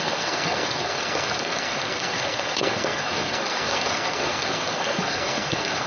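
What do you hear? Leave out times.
Axe splitting firewood logs on a chopping block.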